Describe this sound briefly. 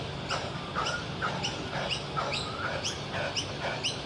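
A man breathing hard and fast through rapid push-ups.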